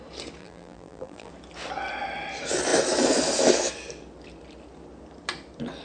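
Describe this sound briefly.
Instant ramen noodles being slurped and chewed, with scattered small clicks of chopsticks and bowls.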